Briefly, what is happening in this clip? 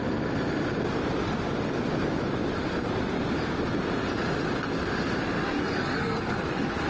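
Trail motorcycle riding at a steady speed, its engine mixed with heavy wind rush buffeting the microphone.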